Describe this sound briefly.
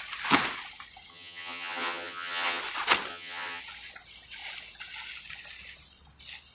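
Ripe rice stalks rustling and crackling as they are harvested by hand.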